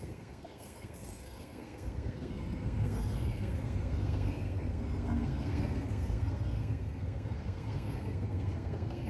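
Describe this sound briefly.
Double-stack intermodal freight cars of a BNSF train rolling past at speed: a steady heavy rumble of steel wheels on rail with clicking over rail joints and occasional high wheel squeal.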